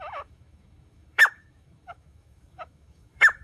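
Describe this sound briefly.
Grey francolin making soft clucking calls: a string of short clucks.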